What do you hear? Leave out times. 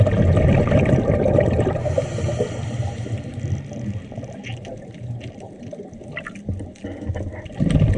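Underwater ambience picked up by the camera.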